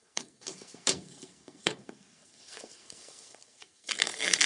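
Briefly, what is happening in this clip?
Short bursts of building work on wood, scraping and handling noises with brief tool runs.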